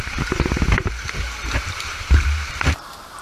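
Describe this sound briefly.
Pool water sloshing and splashing against a waterproof action camera held at the surface, loud and irregular with a heavy low rumble.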